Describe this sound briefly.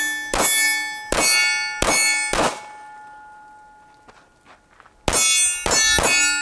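9mm SIG Sauer P226 Legion SAO pistol firing about twenty shots at AR-500 steel targets, many hits answered by the plates ringing with a clear clang. A quick string of three opens.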